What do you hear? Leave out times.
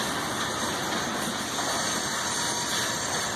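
Freight train's open-top hopper cars rolling past at steady speed: a continuous noise of steel wheels on rail.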